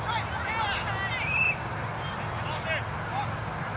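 Spectators and young rugby players shouting and calling out at once, with several voices overlapping and some high-pitched cries among them.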